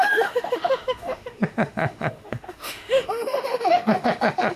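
A woman laughing heartily in quick, repeated ha-ha bursts, many of them falling in pitch.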